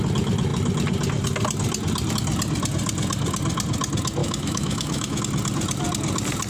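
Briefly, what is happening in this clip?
A fishing boat's engine running steadily at idle, a constant low hum with a fast, even pulse, while the net is hauled aboard.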